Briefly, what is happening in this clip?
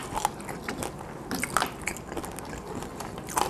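Crunchy chewing of fried, sugar-coated dried chili pepper chips (gochu twigak): a steady run of sharp crisp crackles as they are bitten and chewed.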